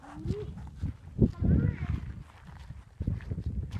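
Short vocal calls, one rising in pitch, over loud, irregular low rumbling from wind buffeting the microphone.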